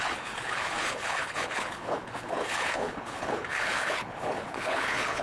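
Snow brush sweeping snow off a car's body and windows in repeated scraping strokes, a few of them louder.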